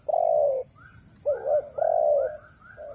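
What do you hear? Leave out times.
Spotted doves cooing over and over.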